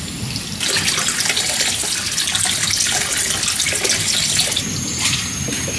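Water running or being poured, a faint hiss that starts about a second in and stops about four seconds later, followed by a few small clicks and knocks.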